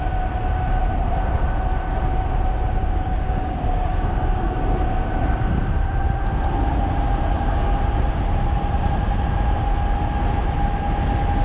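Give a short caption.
A 3,000-watt electric bike's motor whining steadily at cruising speed.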